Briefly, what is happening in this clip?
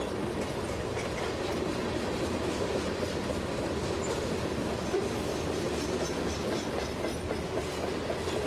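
Freight cars of a long mixed freight train rolling past slowly and close by: a steady rumble of steel wheels on rail, with repeated clicking as the wheels pass over the track.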